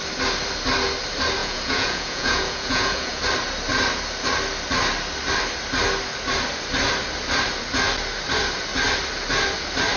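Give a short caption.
Peppercorn A1 Pacific steam locomotive 60163 Tornado hissing steam.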